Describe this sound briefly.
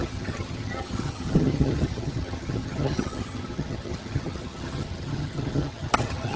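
Wind buffeting a phone microphone, a gusting low rumble.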